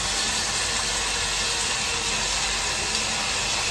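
Bone-in goat ribs sizzling steadily in a stainless steel stock pot, searing in the oil and sautéed spices.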